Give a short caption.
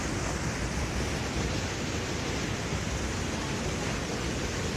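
Floodwater from a rain torrent cascading over rocks close by: a loud, steady rushing of water.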